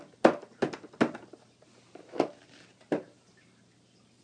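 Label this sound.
PVC pipe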